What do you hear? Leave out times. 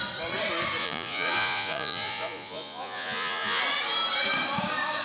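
Basketball bouncing on a hardwood gym floor during play, over the overlapping voices and shouts of players and crowd filling a large gymnasium.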